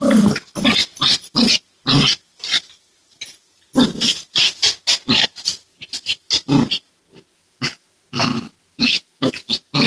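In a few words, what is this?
dog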